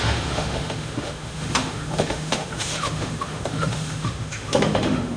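Scattered light clicks and knocks, with a short scrape at the start and another about four and a half seconds in, from a metal service mast being handled and lowered through roof flashing.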